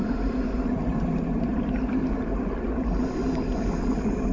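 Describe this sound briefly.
Muffled underwater ambience.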